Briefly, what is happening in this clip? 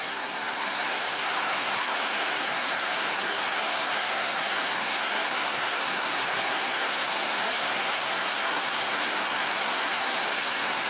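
River water rushing over rocks in shallow rapids, a steady hiss.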